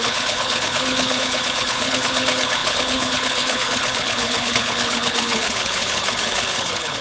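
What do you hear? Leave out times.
Juki 8700 industrial lockstitch sewing machine top-stitching a strap.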